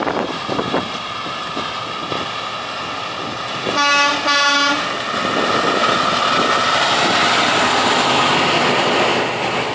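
Semi truck's air horn sounding two short blasts about three and a half seconds in, then the tractor-trailer's diesel engine and tyres as it passes close by.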